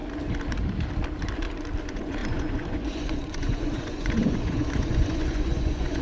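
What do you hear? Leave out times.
Mountain bike rolling along a dirt singletrack, heard from a camera mounted on the bike: tyre rumble and wind on the microphone, with rattles and knocks from the bike over bumps.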